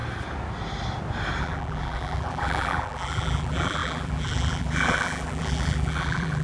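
Quick, heavy breathing close to the microphone, about two breaths a second, over the low steady hum of buses idling.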